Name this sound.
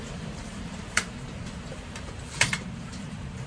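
handling objects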